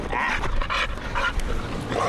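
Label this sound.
dog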